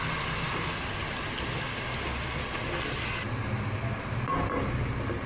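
Chicken pieces, tomatoes and onions frying in oil in a pan, sizzling steadily as ground spices are stirred in. Two sharp knocks near the end, the stirring utensil striking the pan.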